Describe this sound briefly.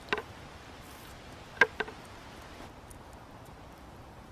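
Wood fire burning with a steady hiss and irregular sharp crackles and pops, about a dozen of them.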